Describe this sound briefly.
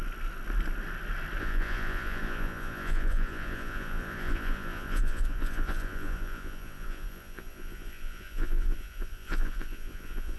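Mountain bike descending a dirt singletrack, heard from a camera on the rider. Wind buffets the microphone and the tyres rumble over the dirt, with scattered rattles and clicks from the bike.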